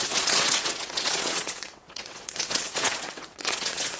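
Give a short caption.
Plastic packaging bag crinkling and rustling as it is handled and pulled at; the bag is stuck shut.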